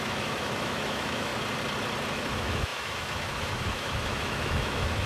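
Heavy vehicle engine idling steadily, its low rumble shifting about three seconds in.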